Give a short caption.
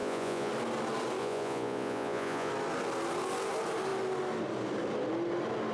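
Several Sport Mod dirt-track race cars running laps together on a dirt oval, their engines a loud continuous drone whose pitch rises and falls as they go through the turns and straights.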